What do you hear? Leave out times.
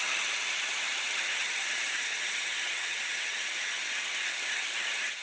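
Angle grinder grinding the face of a steel straight edge, taking down the high spots shown by the spotting as the bar is trued flat.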